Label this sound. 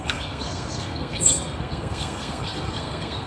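bird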